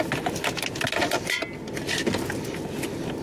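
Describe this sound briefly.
Close-up eating sounds of a soft lemon poppy seed cookie: irregular small clicks and crackles of chewing and handling the cookie, scattered throughout.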